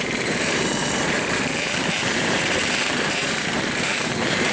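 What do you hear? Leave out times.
Many Yamaha RX-King two-stroke single-cylinder motorcycles with loud open exhausts running and being revved together in a crowd, a dense, continuous engine din with no pause.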